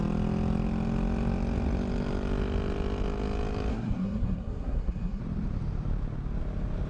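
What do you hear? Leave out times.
Honda Rebel 500's parallel-twin engine under hard acceleration.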